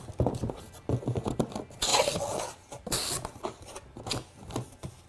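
Cardboard box being opened by hand: the lid and inner cardboard flaps scrape and slide against each other, with small knocks from handling and two louder scraping rushes about two and three seconds in.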